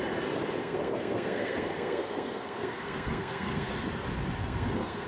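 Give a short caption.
Airbus A330-343's Rolls-Royce Trent 700 turbofans running at taxi power as the jet taxis and turns.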